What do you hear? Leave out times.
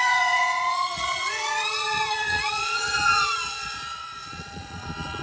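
Motors of several electric RC model jets whining together at high throttle as they take off and climb away, their overlapping pitches rising, dipping and shifting against each other as the throttles change.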